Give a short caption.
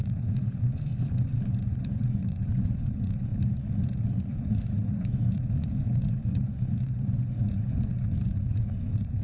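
Steady wind and road rumble on a bike-mounted action camera as a mountain bike rolls along a rough asphalt road.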